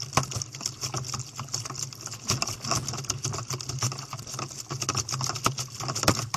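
Sea water slapping and splashing against a plastic sit-on-top kayak's hull and the paddle blades dipping as it is paddled through choppy water, heard as a dense, irregular crackle of ticks and splashes over a steady low hum.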